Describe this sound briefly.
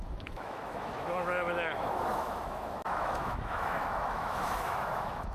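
Wind rushing over a bicycle-mounted action camera's microphone while riding along a highway shoulder, a loud, gusting rumble with motor traffic passing in the lanes alongside.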